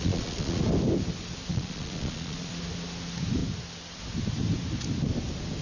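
Wind buffeting the microphone: irregular low rumbling gusts with a hiss above them, with a faint steady low hum underneath for part of the time.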